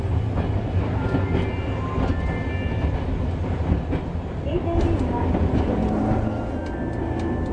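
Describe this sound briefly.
Hiroden streetcar heard from its driver's cab while running: a steady low rumble of wheels on rails and the traction equipment, with scattered sharp clicks.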